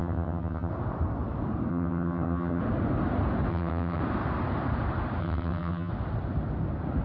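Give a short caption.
Rough sea surf breaking and washing up a pebble beach.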